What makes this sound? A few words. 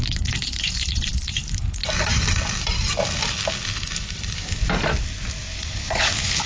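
frying food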